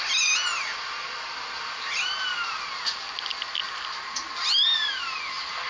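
Very young kittens mewing: three high-pitched mews about two seconds apart, each rising then falling in pitch, with a few faint clicks between the second and the third.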